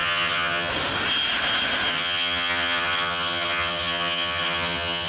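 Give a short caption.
Boeing 727 freighter's three Pratt & Whitney JT8D turbofans at approach power as the jet flies low past on landing approach. A high whine over a roar falls steadily in pitch as it goes by, leaving a deeper rumble as it descends toward the runway.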